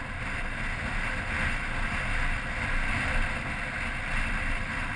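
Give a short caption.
Motorcycle running steadily at road speed.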